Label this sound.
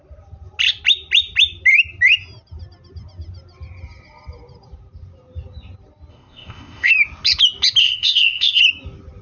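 leafbird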